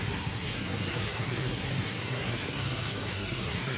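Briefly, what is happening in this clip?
Supermarine Walrus amphibian's Bristol Pegasus radial engine and propeller running steadily at high power: a loud, even drone.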